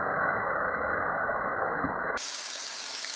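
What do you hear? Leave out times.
Hot oil sizzling and bubbling steadily around a whole fish shallow-frying in a frying pan.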